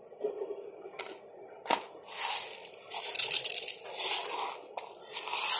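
A sharp knock about two seconds in, then bursts of rustling and rattling as dry bird feed is scattered into a plastic lid on concrete.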